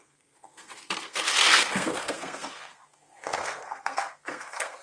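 Crinkling and rustling as a beeswax foundation sheet is handled and laid into a wooden hive frame, loudest for about a second and a half in the middle, with shorter bursts near the end.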